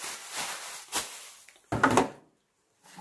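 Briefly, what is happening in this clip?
Plastic bags of filter wool rustling and the plastic basket of an Aquael Ultramax 2000 canister filter being handled.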